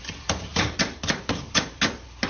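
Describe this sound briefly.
Kitchen knife knocking and scraping barnacles off a wild scallop's shell.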